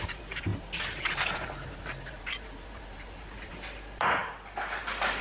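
Kitchen handling clatter of a glass bowl of cut, rinsed potatoes, with a sharp knock about three and a half seconds in as the bowl is set down on the counter. Near the end comes a rustle of paper towel being pulled from the roll.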